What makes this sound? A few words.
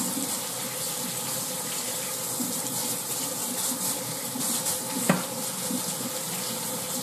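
water tap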